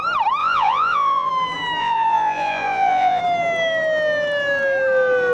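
Fire engine siren passing close by. It yelps in quick rising-and-falling sweeps for about a second, then slides down in one long falling tone that cuts off suddenly near the end.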